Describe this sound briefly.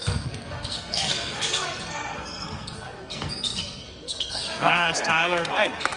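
Basketball dribbled on a hardwood gym floor, repeated bounces amid the shouts and calls of players and spectators, echoing in a large gymnasium.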